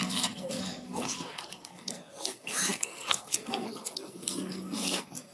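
Close-up eating of fried fish: irregular sharp crunches, bites and lip-smacks as the bony, crisp fish is chewed.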